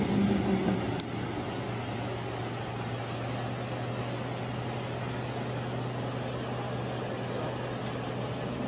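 Semi-truck's diesel engine running steadily at a low pitch as the truck wades through a flooded river crossing, over the steady rush of fast-flowing water.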